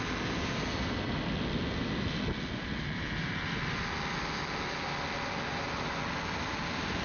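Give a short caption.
Paramotor engine and propeller running steadily in flight, mixed with heavy wind noise; the engine's pitch drifts slightly up and down.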